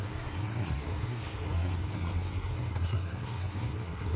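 A steady low mechanical rumble with a hiss over it, unchanging throughout.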